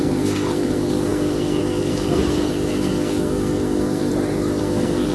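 A steady low hum, with faint scrapes and taps of a silicone spatula stirring egg masala in a steel pressure cooker.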